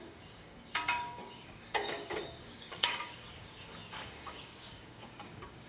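Light metal clinks and knocks from a thin painted sheet-metal engine backing plate being handled and fitted around the crankshaft, a few of them ringing briefly, with a soft scrape a little after the middle.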